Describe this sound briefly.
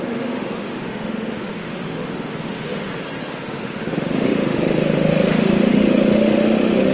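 Outdoor background of indistinct voices with a motor vehicle engine running, probably a motorbike.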